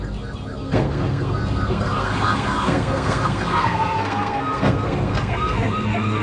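Several police car sirens sounding at once, their fast rising-and-falling yelps overlapping.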